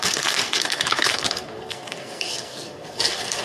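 Foil hockey-card pack wrapper crinkling as it is pulled open, stopping about a second in, followed by a few soft rustles as the cards are handled.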